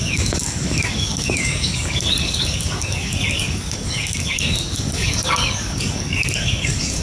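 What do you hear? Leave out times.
Wood campfire crackling, with scattered sharp pops over a low rumble, while small birds twitter in the background.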